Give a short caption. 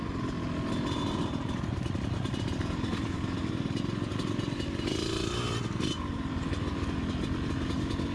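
Trail motorcycle engine running while riding.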